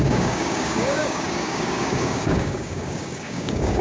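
A flowerpot (anar) fountain firework spraying sparks with a steady, dense hiss. Two louder cracks come through it, one right at the start and one about two and a half seconds in.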